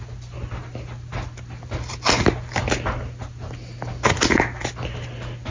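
Utility knife cutting around the cap of a cardboard mailing tube: faint scraping of the blade on the cardboard, with two pairs of sharp clicks, about one and a half and four seconds in.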